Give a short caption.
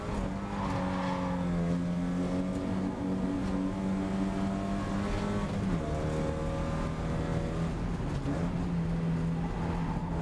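Porsche 944 Spec race car's four-cylinder engine heard loud from inside the cabin, running hard at high revs. The revs drop sharply and climb back several times through the corners.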